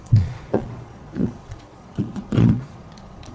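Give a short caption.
Plastic LEGO bricks and plates clicking and knocking as pieces are pressed onto a small build and handled against a wooden tabletop, in irregular separate clicks.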